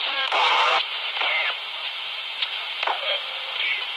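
Magnum 1012 handheld 11-metre transceiver's speaker giving out band hiss and faint, garbled snatches of voices while it is tuned across the band. There is a loud half-second burst of noise about half a second in, and a few sharp clicks.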